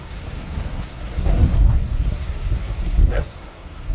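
Wind buffeting the microphone in a low rumble that swells about one and a half seconds in and eases near the end, with two short vocal sounds over it.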